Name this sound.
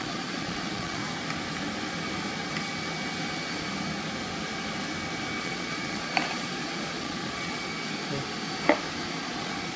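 café ambience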